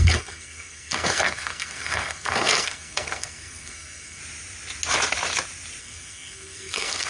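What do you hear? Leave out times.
Leaves and vine stems rustling as they are handled, in several short bursts with quiet between.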